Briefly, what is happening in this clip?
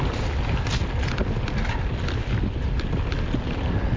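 Steady wind rumble on the microphone of a camera carried on a moving bicycle at race speed, with scattered light clicks and rattles.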